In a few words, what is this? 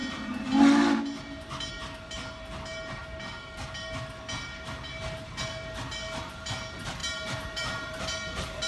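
steam locomotive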